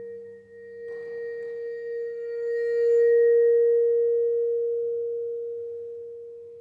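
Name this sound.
metal percussion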